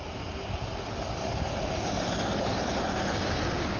Soundscapes > Urban
Bus moving at 50 kmph
Bus moving at 50 kilometers per hour: Rusty sound of gravel on the road, revving engine, street background sound. Recorded with Samsung galaxy A33 voice recorder. The sound is not processed. Recorded on clear afternoon winter in the Tampere, Finland.
Bus, Drive, Public, Street